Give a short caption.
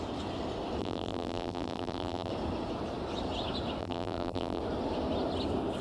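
Small birds chirping over a steady distant rumble.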